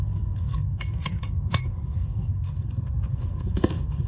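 Four light clinks with a brief ringing tone, in quick succession between about one and two seconds in, the last the loudest, then a single softer knock near the end, over a steady low rumble.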